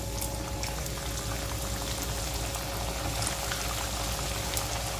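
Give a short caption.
Oil sizzling and bubbling steadily around squares of wheat-flour and potato dough deep-frying in a kadai, with many small crackles.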